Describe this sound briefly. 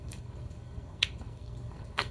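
Close-miked chewing of fried buffalo chicken wings: irregular sharp clicks and mouth sounds of biting and chewing, over a faint steady low hum.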